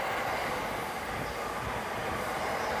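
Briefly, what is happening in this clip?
JR E233-2000 series electric commuter train running between stations, heard inside the passenger car: steady rolling noise of wheels on rail.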